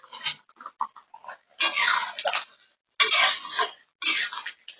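Flat metal spatula stirring thick, wet chicken curry in an aluminium kadai: three short squelching, scraping strokes through the gravy about two, three and a half and four and a half seconds in.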